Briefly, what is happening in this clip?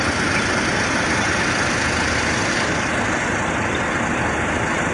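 Steady outdoor background noise with a low vehicle-engine hum, as picked up by a smartphone's built-in microphone while filming.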